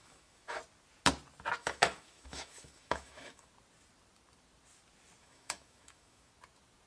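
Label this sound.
device casing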